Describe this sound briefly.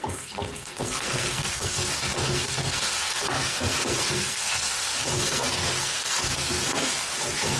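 A steel spoon stirs and scrapes sweet rice in a steel kadhai, clinking against the pan many times.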